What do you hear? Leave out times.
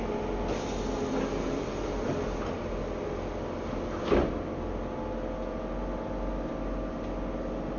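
MRT train doors closing.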